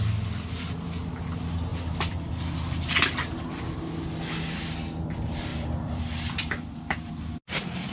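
Light clicks, knocks and rustling from gear handled at an ice-fishing hole, over a low steady hum. The sound drops out completely for a moment near the end.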